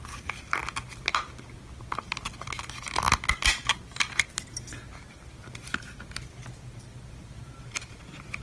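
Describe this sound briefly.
Hands working the hard plastic battery cap of a cordless soldering iron with a wire threaded through it: scattered small clicks, scrapes and rustles.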